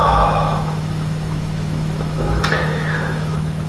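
A man breathing out after a sip of stout, the breath fading away over about a second, then a short breath about two and a half seconds in; a steady low hum runs underneath.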